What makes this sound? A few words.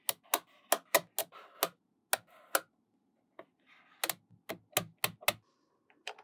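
magnetic balls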